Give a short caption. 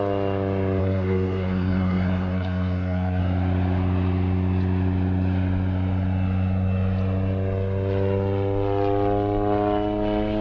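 Air Tractor AT-402 crop duster's Pratt & Whitney PT6A turboprop engine and propeller droning as the plane turns overhead and makes a low pass, with a sweeping, phasing quality.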